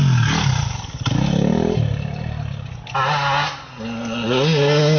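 Enduro dirt bike engine revving as the bike rides past, its pitch rising and falling several times.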